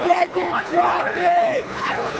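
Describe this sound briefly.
Several people talking over one another in overlapping chatter, with no single voice clear, over a steady low hum.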